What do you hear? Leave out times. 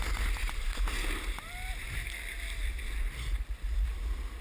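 Snowboard sliding and scraping over packed snow on a descent, with wind rushing over the camera microphone. It is louder and rougher for most of the run.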